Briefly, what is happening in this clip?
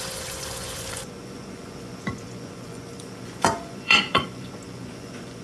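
A covered pan of braised beef short ribs simmering on a gas stove: a steady bubbling hiss with a couple of light knocks.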